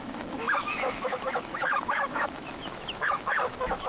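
African geese honking in short, irregularly repeated calls, mixed with clucking from a flock of Niederrheiner and Bielefelder chickens.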